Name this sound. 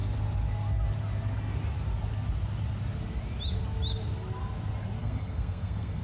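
songbird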